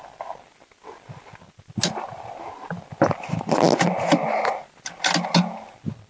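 Handling noise from a phone being turned in the hand: rubbing and scraping on the microphone with a few sharp clicks. The first click comes about two seconds in, and there is a low rustle near the end.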